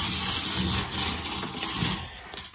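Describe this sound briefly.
Rustling and rubbing handling noise from a phone being moved about close to its microphone.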